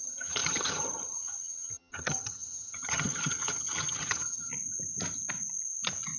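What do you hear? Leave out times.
Forest ambience: a steady high-pitched insect drone, with scattered rustles and a few sharp clicks or knocks.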